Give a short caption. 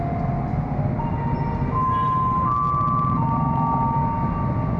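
A slow run of held, steady tones stepping between a few pitches, sometimes two at once, over a steady low rumble.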